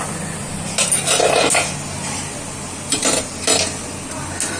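Wire spider strainer clinking and clattering against a kadhai and a steel plate as fried bhiradi are lifted from the oil and tipped onto the plate: a cluster of metal clatter about a second in, then single clinks near the end.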